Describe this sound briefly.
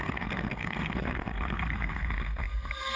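R/C jet's model turbine engine whining.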